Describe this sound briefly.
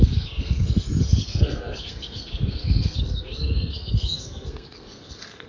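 Small songbirds chirping and singing continuously.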